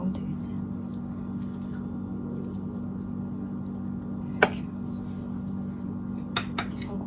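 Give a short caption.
Occasional sharp clinks of cutlery and dishes during a meal over a steady low hum.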